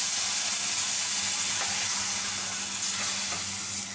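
Water sizzling and hissing as it hits hot fried rice and oil in a nonstick pan. The sizzle dies down steadily as the water takes up the heat, with a few faint taps in the second half.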